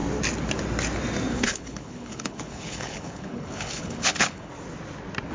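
Footsteps and light scuffing on a paved walkway: scattered sharp clicks and ticks, the loudest pair near four and a half seconds in. A low steady rumble underneath drops away about one and a half seconds in.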